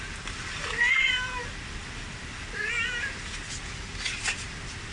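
Domestic cat meowing twice, faintly: two short calls, each rising then falling in pitch, about two seconds apart.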